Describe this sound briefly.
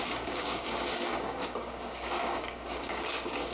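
Gift wrapping paper being torn and crinkled as a present is unwrapped, in irregular rustling bursts.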